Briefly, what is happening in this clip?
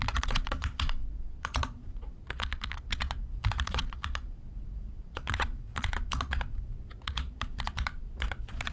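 Mechanical keyboard with Gateron Oil King v2 linear switches being typed on, keystrokes coming in quick runs of clacks separated by short pauses.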